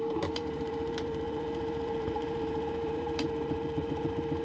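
Juki LBH-761 lockstitch buttonhole machine running through a buttonhole cycle: a steady motor hum with the mechanism's clatter and a few sharp clicks.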